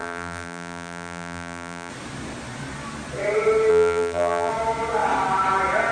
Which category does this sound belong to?
Soundscapes > Urban